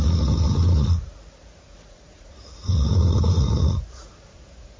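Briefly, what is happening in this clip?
A man snoring while asleep.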